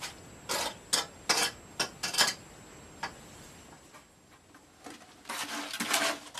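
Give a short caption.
Mortar being scooped out of a plastic bucket and worked in along the floor guide pipes: bouts of scraping broken by many quick sharp clicks and taps, in three busier stretches.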